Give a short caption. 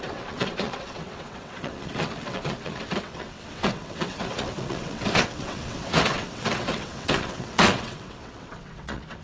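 Bulldozer working stones.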